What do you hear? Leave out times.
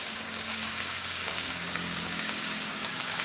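Raw jackfruit and potato pieces go into hot mustard oil in a kadhai and sizzle loudly.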